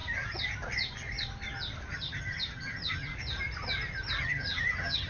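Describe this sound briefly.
Chickens clucking quietly.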